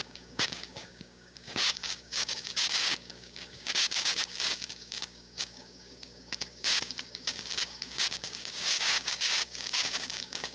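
Paper packaging being handled and torn open: irregular bursts of crinkling and tearing with a few sharp clicks, busiest in the middle and dying down near the end.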